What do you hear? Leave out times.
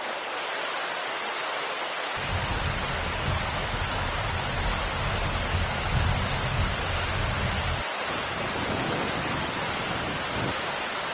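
Steady rushing seaside noise of wind and shallow water at the shoreline.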